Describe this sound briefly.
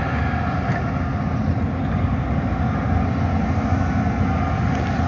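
Heavy earthmoving machinery running with a steady low diesel rumble.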